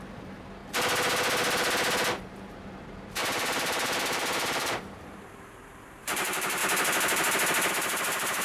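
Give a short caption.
Ramp-mounted 7.62 mm M240 machine gun firing four bursts of rapid automatic fire, the last one the longest, with the tiltrotor's steady drone heard between bursts.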